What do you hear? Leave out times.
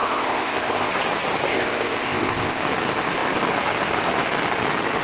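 Heavy rain pouring onto a flooded lane, a dense steady hiss of rain hitting the water.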